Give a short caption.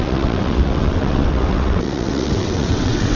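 Ocean surf breaking and washing up a sandy beach, a steady rush of waves.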